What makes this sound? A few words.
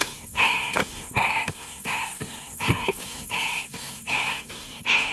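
breathing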